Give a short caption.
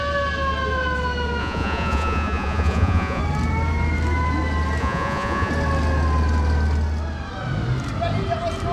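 Several sirens wailing together, each rising and falling slowly in pitch.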